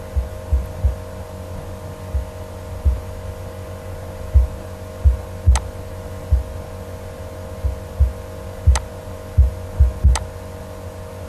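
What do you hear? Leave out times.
Steady electrical hum under irregular soft low thumps, with four sharp computer-mouse clicks as topic tiles are selected on screen.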